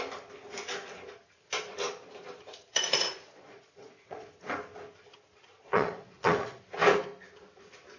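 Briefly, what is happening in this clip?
Hand tools knocking and scraping on the steel auger housing of a Craftsman 28-inch snow thrower as its mounting bolts are worked loose.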